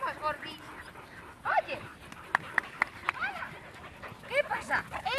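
Several dogs barking and yelping excitedly in short, high-pitched bursts, with a quick run of three sharp yips around the middle.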